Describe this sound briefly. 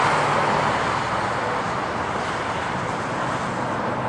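Norfolk Southern freight train's diesel locomotives approaching under power.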